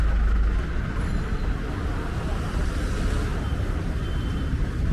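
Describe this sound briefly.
Street traffic ambience.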